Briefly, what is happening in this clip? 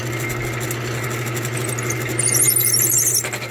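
Wood lathe running steadily with a long drill bit spinning in its headstock chuck, used to bore through a wooden chair spindle.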